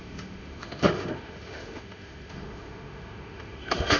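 Small scooter engine being kick-started: a hard thump of the kick about a second in, then a second kick near the end on which the engine catches and starts running with a low, fast putter.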